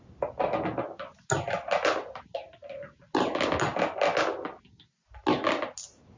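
A marble rolling and clattering through the grooves and tunnels of Cuboro beech-wood track blocks. It comes in four bursts of quick rattling clicks with short gaps between them.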